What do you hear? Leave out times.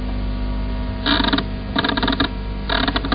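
Irregular bursts of rapid clicking over a steady hum.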